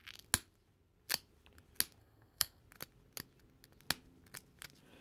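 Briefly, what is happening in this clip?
Flint drill bit being pressure-flaked on a leather palm pad.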